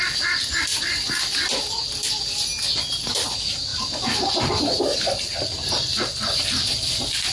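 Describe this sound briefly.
Young goats tearing and chewing leaves from a leafy branch: leaves rustling and stems snapping in many short sharp clicks.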